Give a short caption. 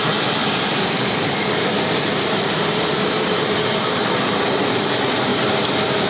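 Sawmill saw running steadily while cutting through a large mahogany log.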